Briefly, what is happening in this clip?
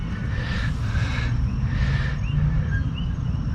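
Evening outdoor ambience: a steady high insect trill.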